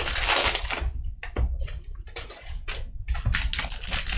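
Trading-card packs and cards being handled, with foil wrappers crinkling in a run of light clicks and rustles.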